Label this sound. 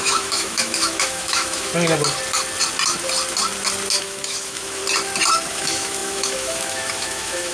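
frying pan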